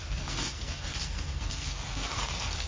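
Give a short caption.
Dry leaf litter rustling and crackling in short, irregular bursts, over a faint low rumble.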